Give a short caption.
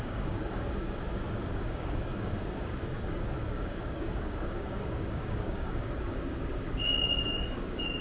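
Steady low rumble inside a Hanoi Metro Line 2A (Cat Linh–Ha Dong) train car standing at a station.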